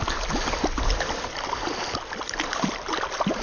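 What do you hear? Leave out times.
Stream water splashing and gurgling as a hooked fish is played on a tenkara rod.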